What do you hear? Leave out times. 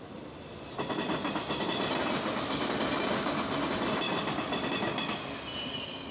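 115-series electric train passing close by, its wheels clattering over the rail joints in a rapid run of clicks.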